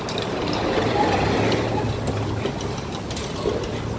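A steady low mechanical hum with a few faint ticks over an even background hiss.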